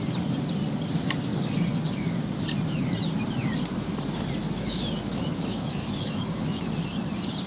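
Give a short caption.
Nestling songbirds begging at the nest.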